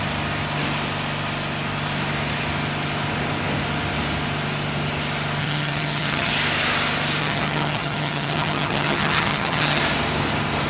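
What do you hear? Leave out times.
Pressure washer running with a steady motor hum.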